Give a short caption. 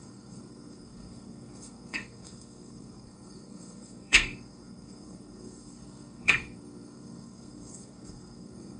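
Wooden rolling pin rolling out sourdough dough on a silicone baking mat: a few short knocks, about four.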